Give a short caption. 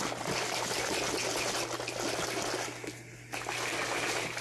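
A plastic shaker cup of G Fuel drink powder and water being shaken to mix it.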